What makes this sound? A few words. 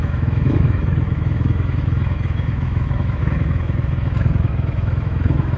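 ATV engine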